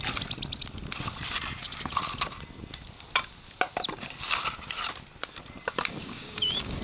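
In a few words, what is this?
campfire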